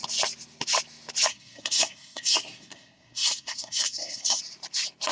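Stack of 2019 Topps Allen & Ginter baseball cards being flipped through by hand, cardboard sliding against cardboard in a dozen or so soft, short swishes, about two a second.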